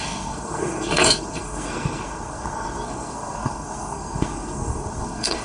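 Low room noise with one short, sharp knock about a second in and a fainter tick near the end, small hard objects knocking on the work table.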